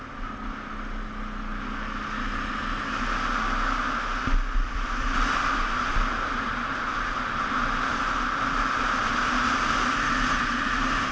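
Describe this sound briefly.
ATV (quad bike) engine running at speed on a gravel track, heard from the rider's seat with wind and rumble on the microphone.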